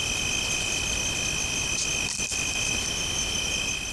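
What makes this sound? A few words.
insects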